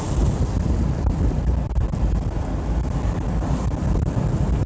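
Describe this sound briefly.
A car driving, heard from inside the cabin: a steady low rumble of engine and tyres on a wet road, with a hiss that swells and fades.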